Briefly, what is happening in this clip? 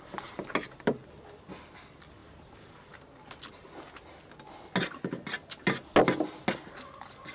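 Eating utensils clinking and knocking against plates and bowls in scattered, irregular clicks, over a faint steady high whine.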